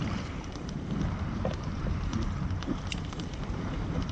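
Wind buffeting the microphone with water lapping against the hull of a sit-on-top fishing kayak drifting at sea, and a few faint clicks, the sharpest about three seconds in.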